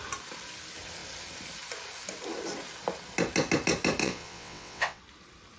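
Metal ladle stirring bean stew in a frying pan that is sizzling on a small stove, followed by a quick run of about seven sharp knocks of the ladle against the pan and one more knock just before the sizzling stops as the pan comes off the heat.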